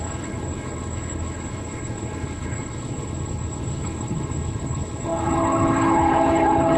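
Diesel freight locomotive's air horn starts a long chord about five seconds in, the standard warning blown for a grade crossing ahead. Under it, a low steady rumble.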